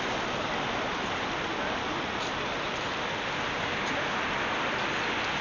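Steady downtown street noise: an even, continuous hiss of city sound with no distinct events standing out.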